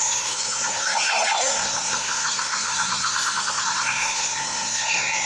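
Nature ambience with birds calling: a loud gliding call about one and a half seconds in, then a rapid trill of about eight notes a second, and high chirps near the end over a steady background hiss.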